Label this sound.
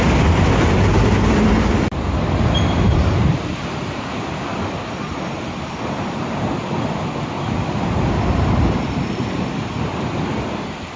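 police siren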